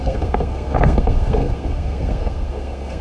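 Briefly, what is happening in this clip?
Low, steady rumble of wind buffeting a kayak-mounted action camera's microphone.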